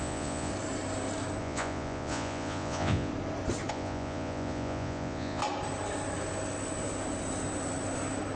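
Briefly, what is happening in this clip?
Automated assembly-line machinery running steadily with a hum and a high thin whine, broken by a few short clicks and clunks.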